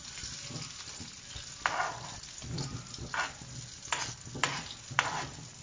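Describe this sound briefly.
Beaten eggs sizzling in hot ghee and butter in a nonstick frying pan, as a steel spoon spreads and scrapes the setting omelette.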